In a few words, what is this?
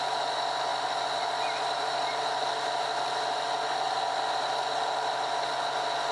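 machine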